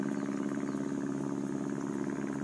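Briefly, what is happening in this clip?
An engine drones steadily, fading a little.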